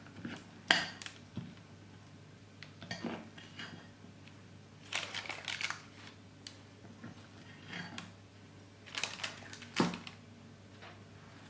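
A metal spring-loaded cookie scoop scraping sticky dough from a glass bowl and clicking as its lever releases the dough onto a parchment-lined baking tray. The paper rustles with it, in short bursts a few times: about half a second in, a cluster in the middle, and again near the end.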